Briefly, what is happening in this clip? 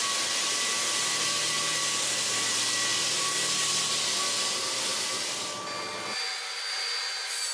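Drum floor sander running, its motor whining steadily while the sanding drum grinds over herringbone parquet.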